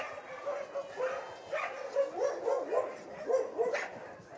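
A group of puppies making many short, overlapping calls while they wrestle together in play.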